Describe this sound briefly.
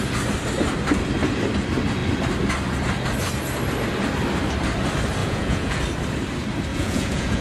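Freight cars of a CSX freight train rolling past close by: a steady rumble with the wheels clicking over the rail joints.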